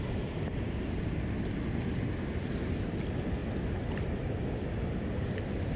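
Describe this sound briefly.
Steady rushing roar of water pouring through the spillway gates of a dam and churning in the river below, mixed with wind buffeting the microphone.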